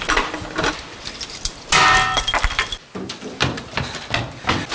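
Clinking and rattling of small hard objects, with a loud jangling clatter about two seconds in that lasts about a second, then lighter scattered knocks.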